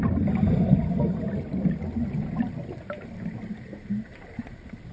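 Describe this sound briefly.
Scuba diver's exhaled bubbles from the regulator, heard underwater.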